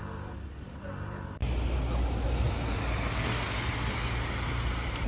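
Steady low rumble and noise, like a vehicle in motion. It cuts abruptly to a louder, noisier rumble about one and a half seconds in.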